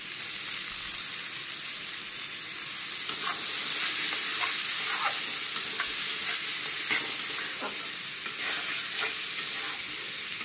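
Boiled bean seeds frying in hot oil and spices in a metal kadai: a steady sizzle, with a spatula scraping and stirring against the pan. The stirring strokes get louder and more frequent about three seconds in.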